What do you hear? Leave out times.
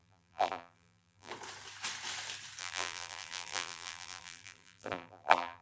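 Crisp ladyfinger biscuits being handled and laid into a plastic container: several short dry scrapes and crunches.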